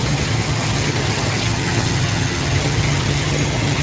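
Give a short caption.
Steady rushing of water pouring over and through the closed upper gate of a canal lock.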